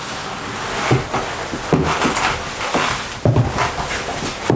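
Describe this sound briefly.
Black leather jacket rustling and creaking as it is squeezed and rubbed in the hands, together with the swish of a satin dress. About eight short knocks come at uneven intervals, high heels tapping on a wooden floor as she shifts and turns.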